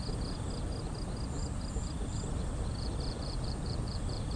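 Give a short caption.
Outdoor ambience.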